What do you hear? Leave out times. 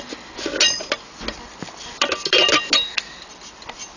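Metal case of an antique pigeon-racing timing clock being handled and turned by hand: irregular metallic clinks and knocks, some in quick clusters.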